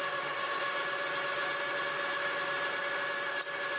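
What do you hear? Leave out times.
Engine lathe running under power with a steady gear whine while the tool takes a facing cut, peeling long stringy chips off a metal workpiece.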